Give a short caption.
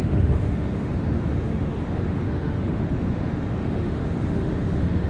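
Steady road and engine rumble of a car driving on a highway, heard from inside the cabin.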